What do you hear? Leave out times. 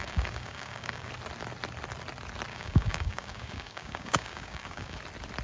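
Heavy rain pattering steadily.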